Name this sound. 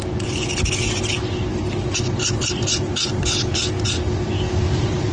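knife scraping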